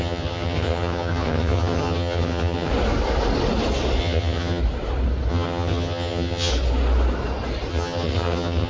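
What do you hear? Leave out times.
Freight train of auto rack cars rolling past at track speed: a steady, loud rumble of steel wheels on the rails.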